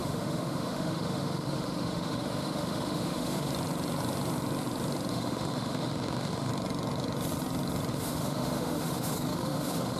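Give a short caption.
Deck-mounted engines of a wooden outrigger fishing boat running steadily under power as it comes in through the waves, a continuous even hum.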